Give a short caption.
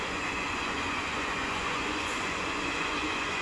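Passenger coaches of a Janshatabdi express train passing close by at speed: a steady, loud rush of steel wheels running on the rails.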